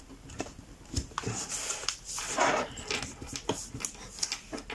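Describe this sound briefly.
Sheet of 80 g/m² printer paper rustling and crinkling as an origami model is folded in half lengthwise and its crease pressed flat by fingers against a wooden table.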